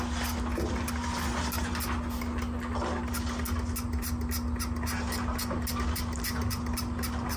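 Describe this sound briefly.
A hobby knife blade lightly scratching the painted surface of a fishing lure, a rapid, irregular run of fine ticks and scrapes that roughs up the paint into a hair-like texture. A steady low hum runs underneath.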